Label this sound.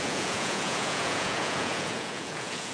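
ocean surf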